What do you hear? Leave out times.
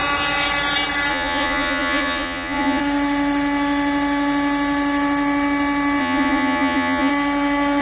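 CNC router spindle running with a steady high whine while the bit mills a profile into a solid pine panel.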